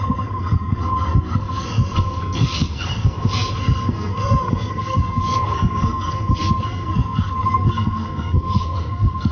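Dark film-soundtrack drone: a low rumble under a steady high tone, with quick, uneven low thumps pulsing through it.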